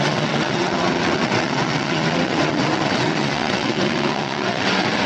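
Several BriSCA F1 stock cars' V8 engines running hard together as the pack races round the track: a steady, dense engine noise with overlapping pitches.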